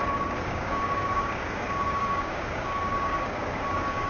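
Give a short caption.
Avro RJ85's four jet engines running steadily as the airliner taxis.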